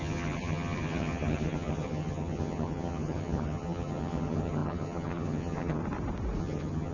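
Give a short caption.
Wind rushing over the microphone of a moving car, with road and traffic noise and a steady low rumble underneath.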